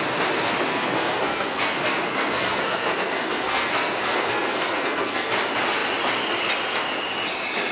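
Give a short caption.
New York City subway R142 train pulling out of an underground station: steady wheel-on-rail rumble with repeated clicks from the rail joints as the cars roll past.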